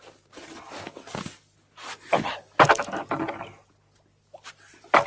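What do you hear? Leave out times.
Boots tramping and crunching through deep snow, with a few dull knocks from a wooden stick being handled.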